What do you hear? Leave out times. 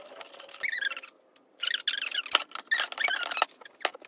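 Fast-forwarded audio of hands assembling a wooden model kit: rapid clicks and rattles of parts being handled, with sped-up voices turned into high, squeaky chatter.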